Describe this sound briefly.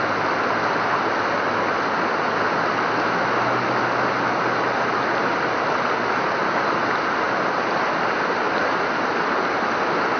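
Shallow mountain river babbling over rocks in a riffle: a steady, even rush of flowing water.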